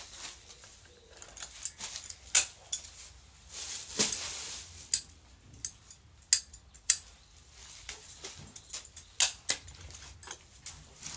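Leafy woody branches being handled and set into a large ceramic vase: a string of sharp clicks and snaps from the stems, with a short burst of leaf rustling about four seconds in.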